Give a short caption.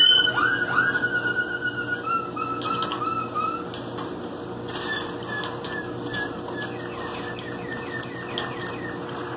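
Waterslager canary singing softly.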